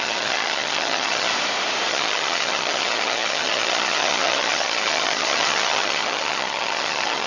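Churning white water of a river rapids ride's channel: a steady rushing wash of water noise.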